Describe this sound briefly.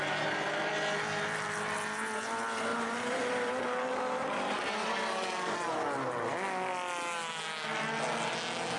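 Race car engines at full throttle, climbing in pitch and dropping back at each gear change, with the pitch swooping down and up again as cars brake, downshift and pass.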